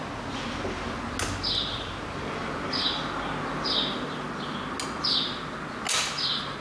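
A few sharp metal clicks of pliers working a hose clamp as an engine hose is refitted, the loudest about five and a half seconds in. Short, high, falling chirps repeat about once a second behind them.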